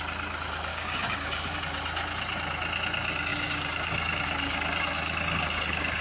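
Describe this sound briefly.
New Holland 5500 tractor's diesel engine running steadily under a heavy load, hauling a trailer piled with sugarcane, and growing louder as the tractor draws near.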